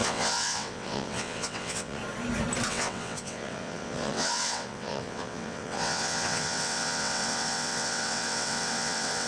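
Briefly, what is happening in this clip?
Tsugami BU26-SY Swiss-type CNC lathe running a machining cycle: a steady, loud whirring hiss.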